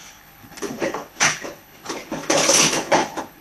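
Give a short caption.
Items being handled on a kitchen worktop.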